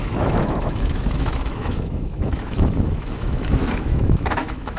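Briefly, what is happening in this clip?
Mountain bike descending a dirt trail at speed, heard from a camera on the bike: wind buffeting the microphone over tyre rumble.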